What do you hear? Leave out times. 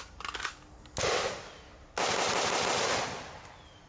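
A shot timer's short start beep.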